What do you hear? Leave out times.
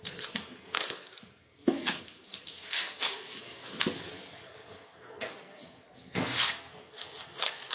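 Plastic cling film being pulled off its roll and stretched and pressed over a bowl, crinkling and crackling irregularly, with light knocks as the bowl is handled.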